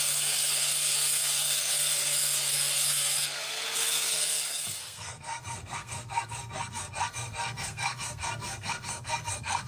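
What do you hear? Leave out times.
Angle grinder with a sanding disc grinding a piece of saw-blade steel.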